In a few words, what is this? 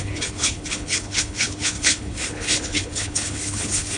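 paintbrush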